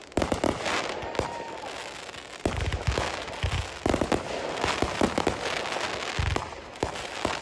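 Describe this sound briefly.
Aerial fireworks going off in rapid succession.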